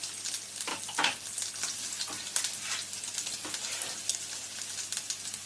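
Diced bacon and a halved garlic clove sizzling in olive oil in a frying pan, a steady hiss full of small crackles and pops. A few sharper clicks stand out about half a second in.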